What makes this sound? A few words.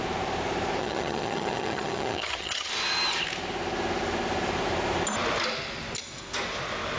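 power tool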